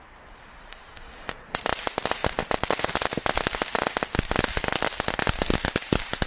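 Category 1 crackling ribbons (knetterlint) laid on top of each other going off: a couple of single pops, then a dense run of rapid small cracks starting about a second in and lasting about five seconds, stopping suddenly.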